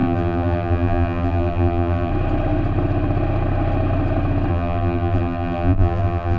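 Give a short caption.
Farm tractor engine running steadily and close up, driving a Sitrex four-basket rotary hay tedder. Its steady tones shift in pitch now and then as the load and speed change.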